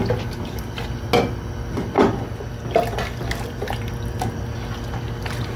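Wooden spoon stirring short ribs in beef stock in a large metal pot: the liquid sloshes and splashes in short, uneven strokes, the loudest about one and a half seconds in.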